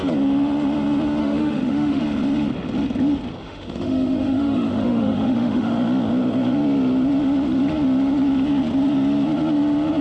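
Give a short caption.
Off-road vehicle engine pulling up a loose, rocky track, its note rising and falling with the throttle.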